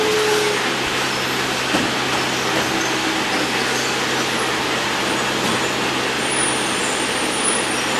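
Model trains rolling along the layout's track with a steady rolling noise and a constant low hum.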